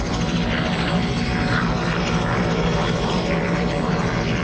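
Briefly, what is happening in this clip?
Aircraft engine running steadily at a heliport: an even, continuous drone.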